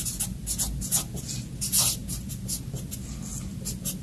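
Blue Sharpie felt-tip marker writing on paper: a faint run of short, separate pen strokes.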